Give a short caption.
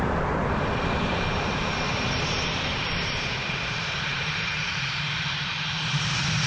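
Jet engine noise.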